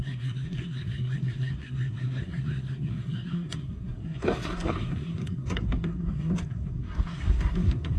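A small fishing boat's motor hums steadily for the first half. A few sharp knocks sound on the boat about halfway through, and more come near the end.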